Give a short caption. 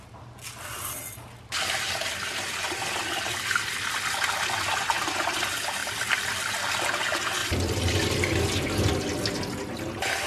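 Kitchen tap water running into a rice cooker's inner pot in a stainless steel sink, to wash the rice and fill the pot.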